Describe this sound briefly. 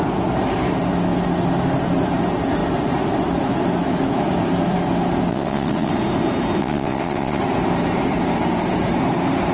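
Hwacheon Hi-TECH 450BL CNC turning center hard-turning a hardened bearing-steel part (HRC58): steady machining noise from the spinning chuck and the insert cutting the workpiece.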